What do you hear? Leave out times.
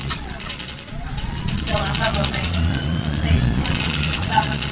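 Inside a MAN NL313 CNG city bus on the move: the low rumble of its natural-gas engine and the road, with interior fittings rattling and clicking. Whining tones dip down and rise back up in pitch a few times.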